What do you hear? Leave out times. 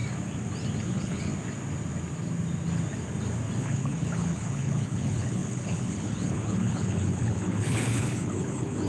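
Morning ambience over a rice paddy: a steady high insect trill, with faint short chirps and a low steady hum underneath.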